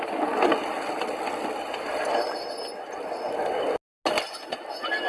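Pedal-powered 5-inch gauge rail car rolling along the track: a steady clatter of its wheels on the rails and its pedal drive mechanism, with scattered clicks. The sound drops out briefly about three and a half seconds in.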